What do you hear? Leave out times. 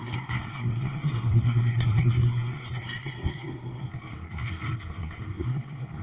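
A New Flyer XN40 bus's Cummins Westport ISL G natural-gas engine, heard from inside the passenger cabin.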